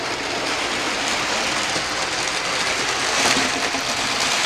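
Hornby OO-scale Flying Scotsman model locomotive hauling two tenders, running along its track with a steady noise of motor and wheels on the rails. It is not running properly, which the owner puts down to a poor electrical connection.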